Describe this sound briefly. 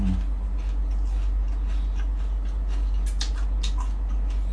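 Close-miked eating of fried round scad (galunggong) by hand: scattered smacks, clicks and crunches of chewing, with an occasional clink of dishes, over a steady low hum.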